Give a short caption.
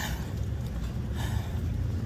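A man breathing hard after burpees: a few short, heavy exhalations.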